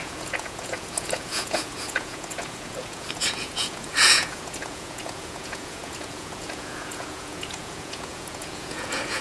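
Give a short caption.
Dog licking out a clear plastic yogurt parfait cup on carpet.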